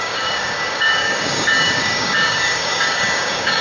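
Tri-Rail commuter train running away down the line with a low rumble, while a ringing tone repeats about every two-thirds of a second from about a second in; a sharp click just before the end.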